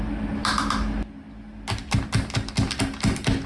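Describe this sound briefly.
A metal spoon tossing julienned carrots and chopped walnuts in a glass container: a quick run of light clicks and taps.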